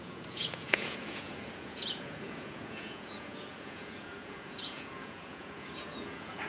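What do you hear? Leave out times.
A handful of short, high bird chirps at irregular intervals over a steady low background noise.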